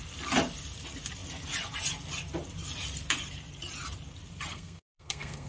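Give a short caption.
Steel spoon scraping and clinking in a cooking pot as eggs are stirred and scrambled into fried onions and green chillies, with a light sizzle underneath.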